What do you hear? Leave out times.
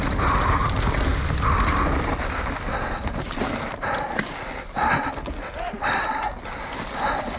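Mountain bike ridden fast down a forest dirt trail: steady rumble of tyres and wind, with the chain and frame rattling over roots and bumps, and the rider breathing hard in a steady rhythm.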